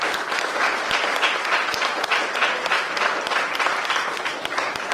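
Audience applauding, a dense, steady clapping from a crowd of people.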